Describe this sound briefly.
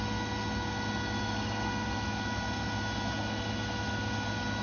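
Parked Boeing 737 cargo jet and its ground support equipment running on stand: a steady high whine over a low engine hum.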